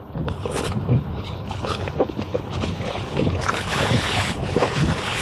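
Chewing and mouth sounds from eating a smash burger close to the microphone, over the steady low road and tyre noise inside a moving electric car's cabin. A brief rustle comes about three and a half seconds in.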